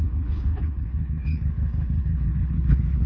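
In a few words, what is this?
laughter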